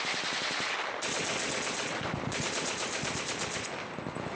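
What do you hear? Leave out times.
Machine guns firing on a crowded firing line: long and short bursts of automatic fire from several guns, often overlapping, with brief lulls between them.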